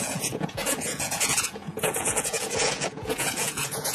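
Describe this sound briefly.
Hand-sanding the plastic lid of a bucket.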